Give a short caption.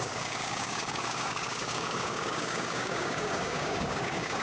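Class 50 diesel locomotive's English Electric 16-cylinder engine running under power as it pulls its train away, with a thin high whine that holds steady.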